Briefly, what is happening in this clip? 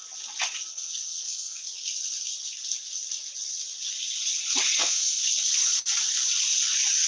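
Birria tacos, tortillas topped with cheese and meat, sizzling on a Blackstone flat-top griddle.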